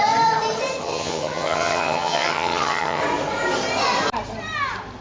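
A crowd of young children chattering and calling out at once, many high voices overlapping. The chatter breaks off abruptly about four seconds in, giving way to quieter sound.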